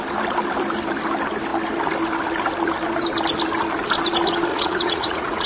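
Shallow spring-fed stream flowing over mossy rocks: a steady, dense trickling and babbling of small splashes. Short, high, quickly falling chirps join in from about halfway through.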